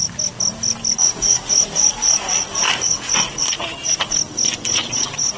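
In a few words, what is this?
cricket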